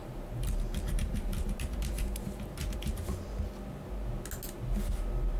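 Typing on a computer keyboard: a quick run of about a dozen keystrokes, then two more a little later, entering a phone number.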